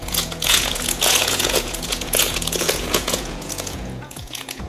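Foil booster pack wrapper crinkling as it is torn open, a dense cluster of rustles in the first three seconds, then quieter scattered rustling as the cards are handled.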